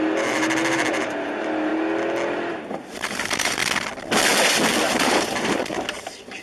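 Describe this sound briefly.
A car driving, heard from inside the cabin.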